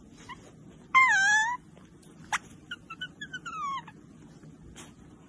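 An otter squeaking and chirping: a few short high chirps, then a longer whining call about a second in that dips and rises again, then a quick falling run of chirps around three seconds in. A sharp click about two seconds in.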